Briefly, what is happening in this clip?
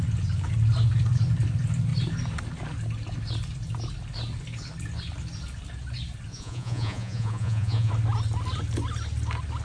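Guinea pigs munching vegetables and watermelon: a dense run of small wet crunching clicks. Under it runs a low steady hum that swells and fades.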